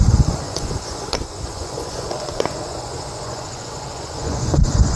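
Crickets chirring in a steady, high, continuous trill from the long grass. Two sharp clicks come about a second and two and a half seconds in, and low thumps at the start and near the end are louder than the insects.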